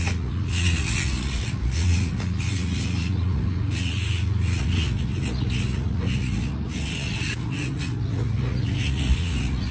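A hand tool scraping across rough render in short, repeated strokes, tracing the outlines of faux stones, over a steady low hum.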